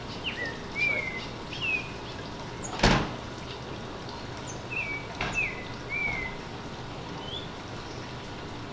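Outdoor ambience with a bird repeating short whistled notes, some falling and some rising, over a steady background hiss. A sharp knock about two and a half seconds in and a fainter click a couple of seconds later.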